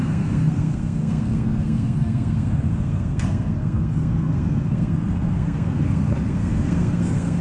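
Steady roadside traffic noise with a continuous low engine hum, and a single sharp click about three seconds in.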